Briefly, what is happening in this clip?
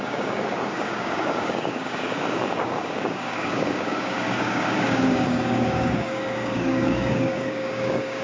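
Diesel engines of heavy earthmoving machines running under load: a DISD SD300N wheel loader pushing sand, with a crawler bulldozer and dump trucks working alongside.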